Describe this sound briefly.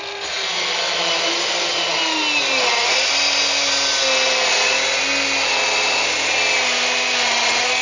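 Milwaukee M12 Fuel 2530-20 brushless cordless circular saw with a 36-tooth finish blade making a full-depth rip through a hard maple block.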